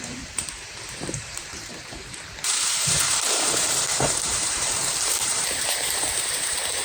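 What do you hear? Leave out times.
Minced-chicken kebabs on skewers sizzling over a charcoal grill: a steady hiss with scattered crackles and pops.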